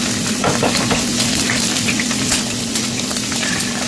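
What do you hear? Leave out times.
Eggs frying in oil in a nonstick pan: a steady sizzle with scattered crackles and pops, over a low steady hum.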